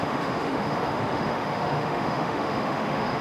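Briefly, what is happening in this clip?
Steady outdoor ambience: an even, constant rushing noise.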